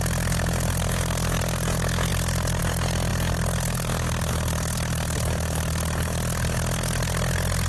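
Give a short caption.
Supermarine Spitfire FR XIV's Rolls-Royce Griffon V12 engine idling steadily on the ground, its five-bladed propeller turning.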